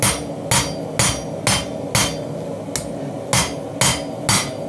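Hand hammer blows on a red-hot Damascus steel knife blank on an anvil, about two a second, each with a short metallic ring. There is a pause of about a second midway before the blows resume.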